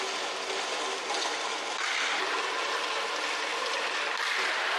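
Steady ballpark crowd noise with three sharp cracks about two seconds apart. The sound cuts off abruptly near the end.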